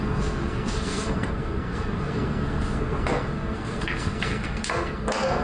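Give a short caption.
Commercial planetary stand mixer running steadily, its wire whisk beating batter in a stainless steel bowl, a constant motor hum with a faint steady whine. Occasional light clicks and knocks of metal bowls and utensils.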